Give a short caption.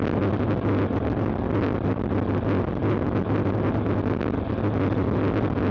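Loud, steady wind rushing and buffeting over the microphone of a camera on a road bike ridden at about 30 mph, with road-bike tyres on a wet road underneath.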